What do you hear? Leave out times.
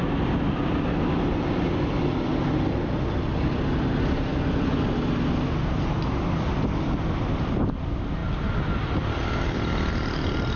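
Road travel noise on a city street: a vehicle's engine running steadily, with tyre noise and wind buffeting the microphone.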